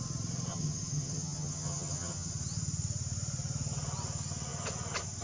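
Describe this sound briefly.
A steady high-pitched insect chorus, with a low steady motor-like hum underneath.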